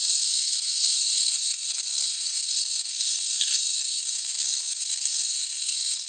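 Steady high-pitched hiss that cuts off suddenly near the end.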